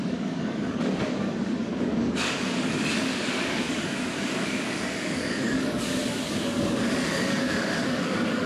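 Rome Metro Line A train running into the station and slowing: a steady rumble of wheels on rail, with a whine that falls slowly in pitch as it brakes. A brighter hiss comes in suddenly about two seconds in, and again about six seconds in.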